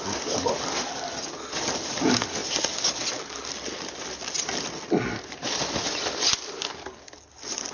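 Polystyrene foam packing peanuts rustling as hands dig and rummage through them in a cardboard box, the sound dropping away briefly about seven and a half seconds in.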